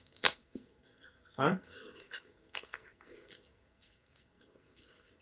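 Boiled shellfish shell being cracked and pulled apart by hand: a few sharp, brief snaps with soft tearing between.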